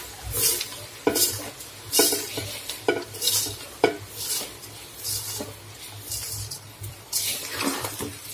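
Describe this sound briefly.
Wooden spatula stirring and scraping rice and whole spices through hot oil in a metal pot, with a light sizzle.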